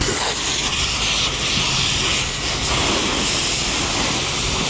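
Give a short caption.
Firefighting hose nozzle spraying foam.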